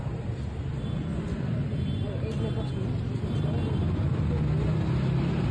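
Street ambience: motor traffic with indistinct voices of people nearby, getting louder in the second half.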